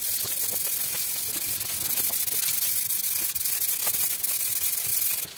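Aerosol spray-paint can spraying in one long steady hiss that cuts off suddenly near the end.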